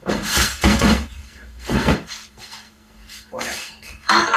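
Several knocks and bumps as a kitchen door is opened and shut and items are handled, with a few low spoken words. The loudest knock comes near the end.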